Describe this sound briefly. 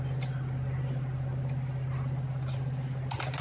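Computer keyboard keys clicking as text is typed.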